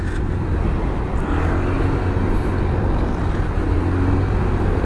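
Motor scooter engine running steadily at cruising speed, with road and wind noise.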